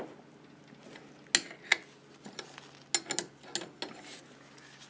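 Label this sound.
wrench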